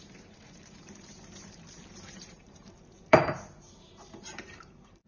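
Curry sizzling faintly in a steel kadai, then one loud metal clank with a short ring about three seconds in as the slotted steel spoon strikes the pan, and a lighter clink about a second later.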